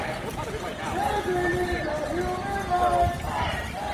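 Indistinct voices of a group of people outdoors, with the thud of footsteps and a low rumble from the microphone being carried along on foot.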